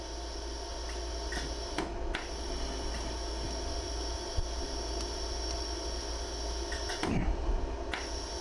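LaserStar iWeld jewelry laser welder running during a weld: a steady machine hum with a high whine, broken by a few sharp, irregular ticks as laser pulses are fired to fuse 14K gold filler wire into the ring's sizing seam. The whine drops out briefly about six and a half seconds in.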